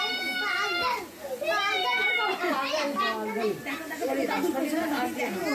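Children's voices calling and chattering: a long high held call at the start, then quick excited back-and-forth calls.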